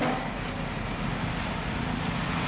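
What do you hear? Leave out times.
Heavy diesel trucks running through a bend with passing road traffic.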